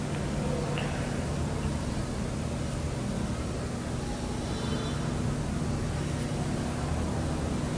Av Wallace Simonsen - Nova Petrópolis, São Bernardo do Campo - SP, 09771-120, Brasil - Building ladder
This is a building ladder recorded at the second floor of a 25 floor building. It was recorded by a Tascam DR-05.